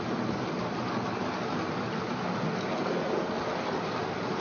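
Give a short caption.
Model train running along the layout track: a small tank locomotive hauling goods wagons, making a steady rumble of wheels on rail and motor hum.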